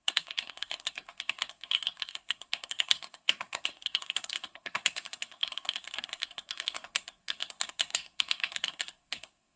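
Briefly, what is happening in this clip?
Fast typing on an AL.BOK mechanical keyboard fitted with stock SP-Star Meteor White 57g linear switches, an aluminium plate and GMK keycaps: a rapid run of keystroke clacks broken by a few brief pauses.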